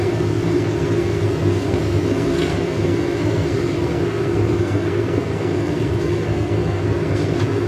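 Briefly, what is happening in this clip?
Steady mechanical hum of a kitchen extractor fan running over the stove, with a few faint short clicks.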